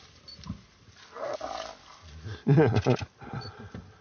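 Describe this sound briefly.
Spotted hyena growling and snarling in defence as an African wild dog confronts it: several separate growls.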